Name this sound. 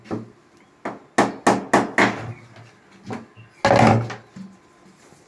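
electric drill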